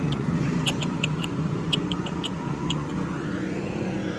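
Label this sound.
cat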